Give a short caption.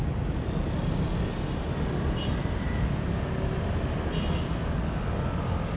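Steady roadside traffic: motor scooters and cars passing close by on a city street, their engines and tyres making a continuous rumble.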